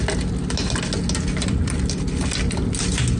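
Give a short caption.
Pork skin pellets deep-frying in hot oil: a steady sizzle.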